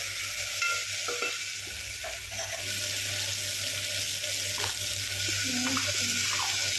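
Chopped onions, potatoes and spices sizzling in oil in an open pressure cooker, with a spoon stirring them and lightly knocking against the pot.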